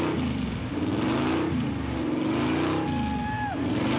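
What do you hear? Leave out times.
Lifted Chevy S-10 pickup on tractor tires churning through a mud hole.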